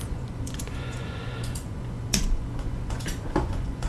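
A few scattered clicks from a computer keyboard and mouse working modelling software, with quiet room tone in between.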